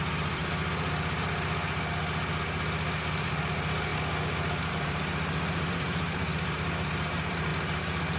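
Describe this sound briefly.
Wood-Mizer LT15 sawmill's engine running steadily, not cutting.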